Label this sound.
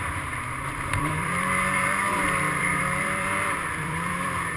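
vehicle engine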